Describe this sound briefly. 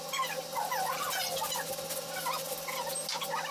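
Tableware clinking and tapping at a shared meal: plastic containers, bowls and utensils being handled, a few sharp clicks, over a steady hum.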